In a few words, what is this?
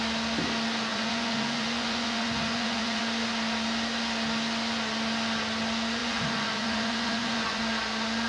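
blender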